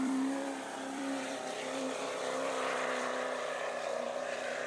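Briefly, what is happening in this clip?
Chevrolet pickup's Duramax V8 turbodiesel running flat out under full load while pulling a weight-transfer sled.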